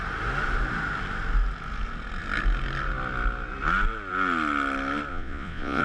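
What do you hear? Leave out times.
Motocross bike engine heard from a camera mounted on the bike, revving up and dropping back again and again as the rider accelerates, shifts and brakes around the track, with a steady high whine beneath.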